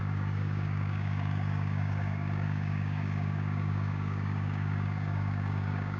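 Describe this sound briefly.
Eicher 342 tractor's diesel engine running at a steady speed while it drives a Maschio rotary power harrow through the vineyard soil.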